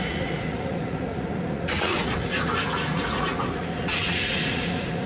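Stainless-steel toilet in an LIRR M7 railcar restroom flushing. A hiss of rinse water into the bowl fades, a sudden loud whoosh comes about one and a half seconds in as the bowl empties, and a second spray of water starts about three and a half seconds in and tapers off.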